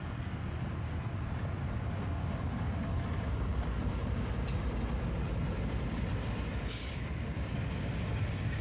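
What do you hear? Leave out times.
Container freight train hauled by a GEU-40 diesel-electric locomotive, approaching and passing: a low engine and rail rumble that grows steadily louder.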